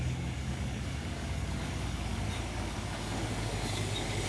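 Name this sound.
truck engine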